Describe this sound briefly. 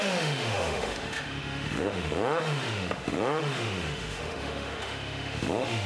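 Kawasaki Z900 inline-four engine blipped repeatedly from idle, about six quick revs, each climbing and falling back. The exhaust runs through an aftermarket carbon slip-on muffler held by hand on the link pipe, and has a deep, throaty tone.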